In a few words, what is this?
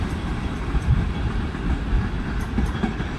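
train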